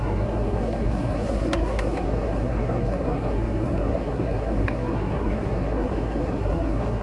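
Steady low running hum of a semi truck heard inside its sleeper cab, with a few faint clicks of a fork against a plate.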